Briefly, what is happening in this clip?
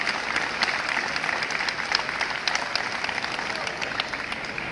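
A group of people applauding steadily.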